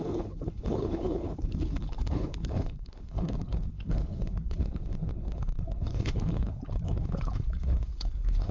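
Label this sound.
speargun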